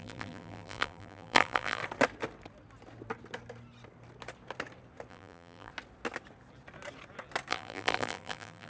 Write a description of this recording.
In Brighton at the Level - a public skater park - the sounds of skating, soundmap international: social ambiences, topographic field recordings